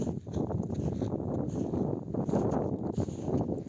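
Wind buffeting a phone's microphone outdoors: a loud, rough, continuous rumble that flutters irregularly.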